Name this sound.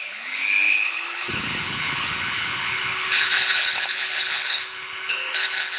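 rotary tool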